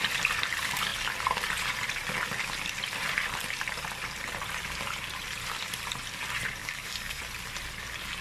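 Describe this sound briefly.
Raw chicken drumsticks frying in hot cooking oil in a nonstick karahi: a dense, crackling sizzle that slowly gets quieter, as the pieces are stirred with a wooden spatula. This is the first frying of the raw chicken.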